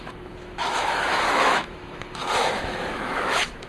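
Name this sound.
paint spreading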